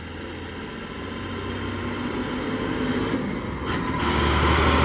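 Case Maxxum 5130 tractor's diesel engine running as it drives toward the microphone, growing steadily louder as it approaches and louder again about four seconds in.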